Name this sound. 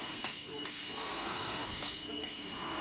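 spray gun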